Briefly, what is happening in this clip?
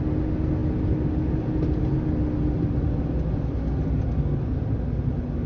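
Engine and tyre road noise inside a vehicle cruising on an asphalt highway.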